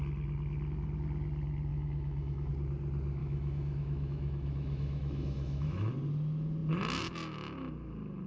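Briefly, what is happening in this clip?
2016 Dodge Challenger R/T Scat Pack's 6.4-litre HEMI V8 idling steadily through an exhaust with the resonators deleted.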